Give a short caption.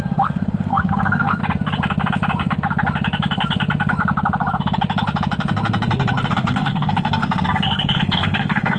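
White-breasted waterhens calling: a continuous, rapidly pulsed croaking chatter.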